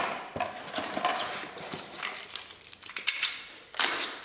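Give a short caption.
Cardboard shipping boxes being opened by hand: packing tape slit with a knife and pulled off, and flaps pulled open. An irregular run of short rustles, tears and knocks.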